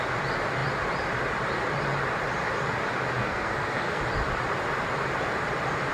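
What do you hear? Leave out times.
Steady rush of running stream water, with a few faint, short high chirps now and then.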